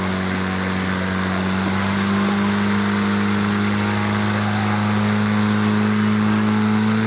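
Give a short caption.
Portable fire pump's engine running at high revs, pushing water through the attack hoses. Its pitch creeps slowly upward.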